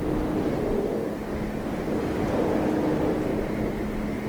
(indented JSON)
{
  "title": "workum: bird sanctuary - the city, the country & me: observation platform",
  "date": "2013-06-25 16:11:00",
  "description": "wind-blown railing\nthe city, the country & me: june 25, 2013",
  "latitude": "52.97",
  "longitude": "5.41",
  "timezone": "Europe/Amsterdam"
}